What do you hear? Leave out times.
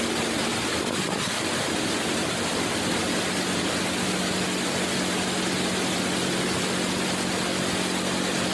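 Tracked bulldozer's diesel engine running with a steady low hum, under a loud, even hiss.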